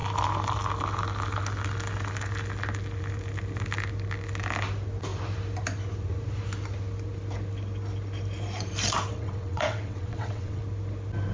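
Hot water poured from an electric kettle into a glass French press of ground coffee, its pitch rising as the press fills, ending about one and a half seconds in. Then light handling ticks, and two sharp clicks about eight and a half and nine and a half seconds in as a small metal container is worked by hand, over a steady low hum.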